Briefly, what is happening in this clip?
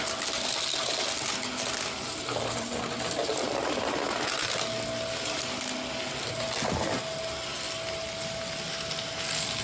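Close-miked ASMR trigger sounds.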